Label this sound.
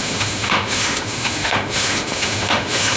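bicycle pump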